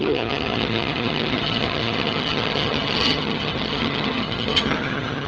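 Clausing 5914 metal lathe's spindle engaged with the clutch lever: a click, then the headstock starts and runs with a steady mechanical whir. A couple of short clicks come later.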